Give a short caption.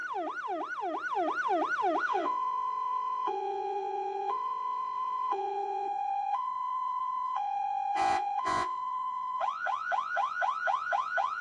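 Fire engine siren cycling through its tones.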